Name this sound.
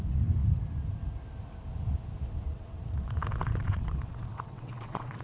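footsteps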